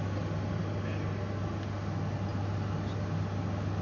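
A steady low mechanical hum with an even background hiss and no distinct events.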